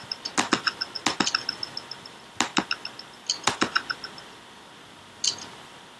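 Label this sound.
computer mouse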